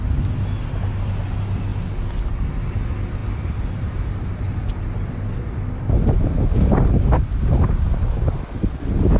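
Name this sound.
wind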